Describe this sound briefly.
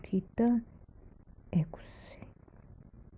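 Soft, half-whispered speech by a woman: a few short words.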